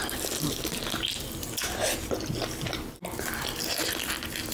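Close-miked crunchy bites into a sauced fried chicken wing and chewing: the crisp skin crackles in several sharp crunches between stretches of softer chewing.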